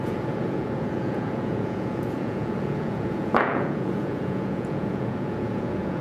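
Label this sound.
background hum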